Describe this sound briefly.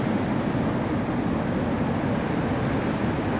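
Steady rushing of water cascading over the terraced concrete steps of a large outdoor fountain.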